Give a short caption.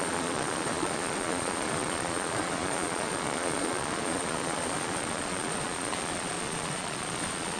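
Shallow rocky stream flowing over stones, a steady even rush of water.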